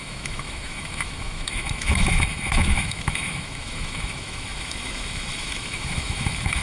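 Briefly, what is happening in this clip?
Mountain bike rolling downhill on a gravel trail, recorded by a camera mounted on the bike: a steady rumble of tyres on loose dirt and bike rattle with wind on the microphone.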